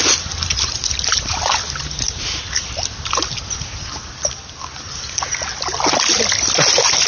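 A dog splashing in shallow pond water as it paws and tugs at a sunken wooden stump: scattered splashes and sloshes, with a louder bout of splashing about five and a half seconds in.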